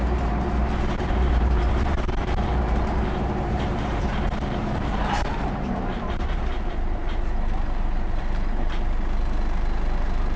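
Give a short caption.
Scania OmniCity bus's diesel engine heard from inside the passenger saloon: running under way.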